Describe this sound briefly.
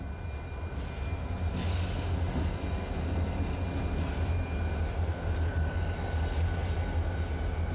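Horn of a Soo Line EMD SD60 diesel locomotive.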